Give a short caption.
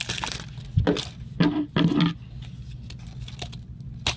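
Toy blind bags being torn open and crinkled by hand: irregular bursts of tearing and crackling packaging.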